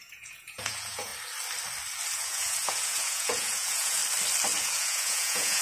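Chopped tomatoes, sliced onions and green chillies sizzling in hot oil in a non-stick pan, the sizzle swelling loud about half a second in. A wooden spoon stirs them, knocking against the pan about once a second.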